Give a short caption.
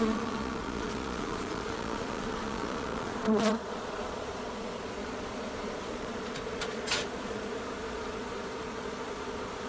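A disturbed feral honey bee colony buzzing steadily as its comb is broken out of a wall cavity and lifted by hand.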